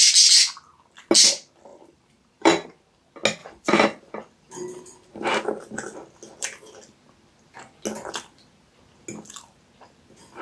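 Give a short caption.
Close-miked eating sounds: chewing and mouth noises, with irregular sharp clicks from a fork against the plate and glass bowl. A few louder bursts stand out.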